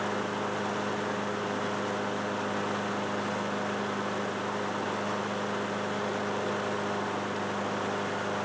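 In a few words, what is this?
lawn mower engine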